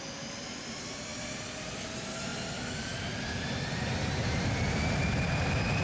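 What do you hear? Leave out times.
Dassault Falcon 900EX business jet's three Honeywell TFE731 turbofans spooling up to takeoff power.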